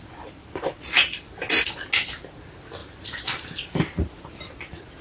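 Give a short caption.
Wet mouth sounds of eating fufu and egusi soup by hand: scattered short smacks and squishes of chewing.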